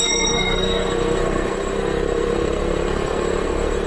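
Motorcycle engine running steadily at cruising speed, heard from the rider's position with road noise. Just after the start, a high, clear beep sounds for about a second.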